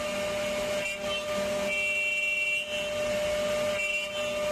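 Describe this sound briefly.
Woodmaster two-head, four-cutter CNC tenoning machine at work, its spindle motors running with a steady whine while the cutters machine tenons into a clamped wooden rail.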